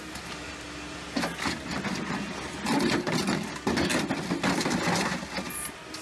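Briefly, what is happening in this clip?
Rigid hydraulic concrete pulverizer on an excavator crushing reinforced concrete: loud bursts of cracking and grinding as the jaws bite, over the excavator's engine running steadily. The bursts come several times, with stretches of only the engine hum between them.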